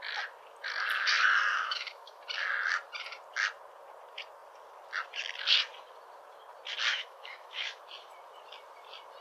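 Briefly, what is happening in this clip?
Cattle egrets calling: a run of short, noisy calls at irregular intervals.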